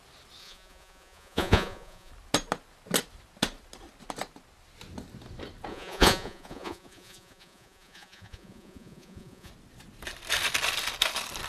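Latches and lid of a Husky plastic organizer case snapping open in a series of sharp clicks and knocks. About ten and a half seconds in, a gloved hand rummages through a bin of loose metal pop rivets, a jingling clatter for about a second and a half.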